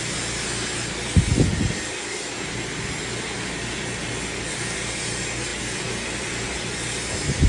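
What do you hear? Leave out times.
Dyson Supersonic hair dryer blowing steadily, a continuous rush of air with a faint high whine, as it is worked through wet hair.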